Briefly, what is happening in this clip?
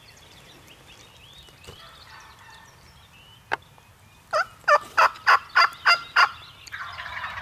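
Turkey calling: a single sharp note.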